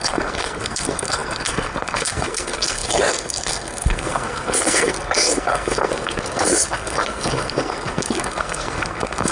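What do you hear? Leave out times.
A person eating close to the microphone: repeated biting and chewing of food, with many short, sharp, irregular crunches and clicks.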